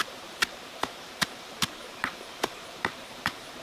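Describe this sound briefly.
Pestle pounding red chillies in a stone mortar.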